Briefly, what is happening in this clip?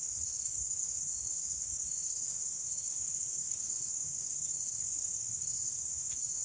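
Steady, high-pitched chorus of insects running throughout.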